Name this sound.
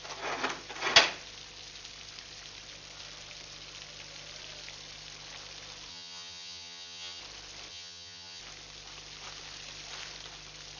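soundtrack hiss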